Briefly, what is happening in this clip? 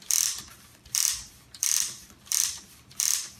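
Wooden ratchet of a Ugears Truck UGM-11 plywood model clicking as its roof-top winding lever is pumped back and forth, winding the rubber-band motor.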